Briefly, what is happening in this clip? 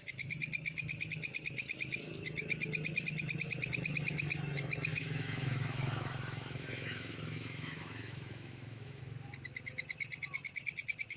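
Walang kecek bush-cricket (a katydid) stridulating: rapid trains of high, evenly pulsed ticks.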